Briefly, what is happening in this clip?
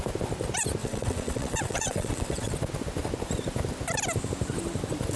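Footsteps crunching along a dry, stalk-strewn dirt path with rustling of dry corn stalks, an irregular run of crackles and knocks.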